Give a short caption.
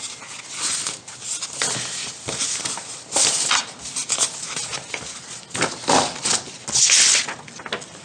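Sheets of printer paper rustling and sliding across a desk as they are shuffled and swapped, in a series of short swishes.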